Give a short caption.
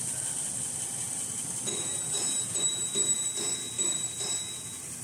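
Maxi-roll toilet tissue cutting machine running: a steady mechanical hiss with a faint high whine.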